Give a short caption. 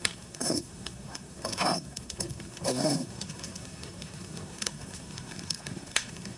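Loose bricks being lifted and set back into a brick wall: scattered short clinks, knocks and scrapes, about a dozen at irregular intervals.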